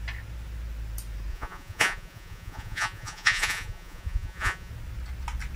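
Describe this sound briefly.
Plastic Lego pieces of a built Grand Prix Truck clicking and tapping as the trailer is handled and worked open.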